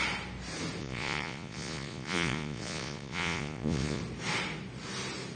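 A group of choir singers doing a forceful breathing exercise in unison: short, hissy breaths, about one a second, in a steady rhythm.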